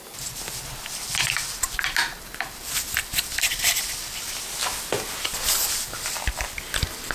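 Plastic handling noise: scattered clicks and brief rubbing as a UYIGAO UA-961 sound level meter is fitted into a 3D-printed clip holder on a tripod head. The sharpest click comes about two seconds in.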